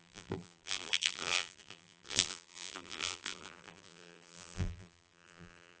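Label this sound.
plastic wrapping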